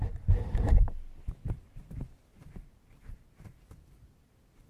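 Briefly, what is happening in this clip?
A cat shifting and pushing against foam panels right beside the microphone.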